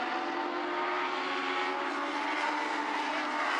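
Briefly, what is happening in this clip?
Engines of several Legends race cars running together, their Yamaha motorcycle engines rising and falling in pitch as they circle the track.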